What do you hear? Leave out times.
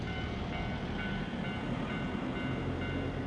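Japanese railway level-crossing warning bell ringing its repeated 'kan-kan' tone while a train rumbles through the crossing.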